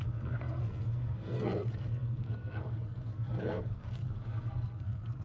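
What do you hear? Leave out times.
Steady low roar of the burner heating a big cast-iron stew kettle.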